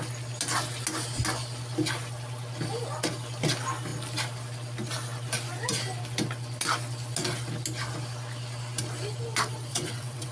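Metal spatula scraping and tapping against a pan while chicken and pineapple pieces are stirred in a simmering sauce, over a steady sizzle. The sharp scrapes and knocks come irregularly, several a second at times.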